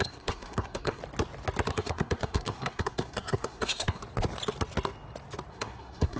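Two basketballs dribbled on hard outdoor paving: a quick, uneven run of sharp bounces, densest in the middle and thinning out near the end.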